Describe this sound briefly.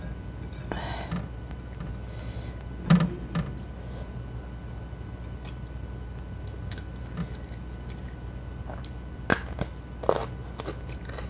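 Close-up eating sounds: chewing and wet mouth clicks and smacks at irregular intervals, with fingers picking at rice and fish. A steady low hum runs underneath.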